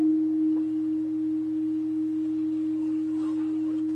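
A steady, unchanging low hum: a single constant tone with nothing else loud over it.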